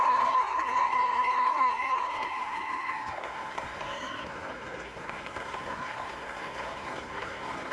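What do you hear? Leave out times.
Theatre audience applauding.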